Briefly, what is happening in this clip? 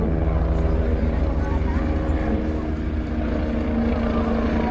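AgustaWestland A109 helicopter flying a display overhead.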